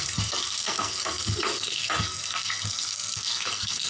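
Tomato pieces sizzling in hot ghee in a small pan while a metal ladle stirs them, with irregular clinks and scrapes of the ladle against the pan.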